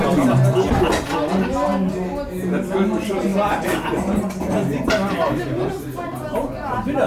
Rüttenscheid, Essen, Deutschland - die eule
die eule, klarastr. 68, 45130 essen